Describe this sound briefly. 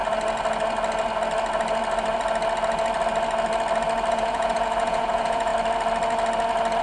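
Panasonic NV-VX3A VHS-C camcorder rewinding a tape: a steady motor whine over a faint mechanical whirr, slowly rising in pitch and getting slightly louder.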